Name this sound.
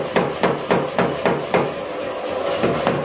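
power hammer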